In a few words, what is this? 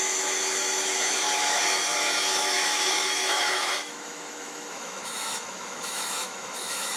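wood lathe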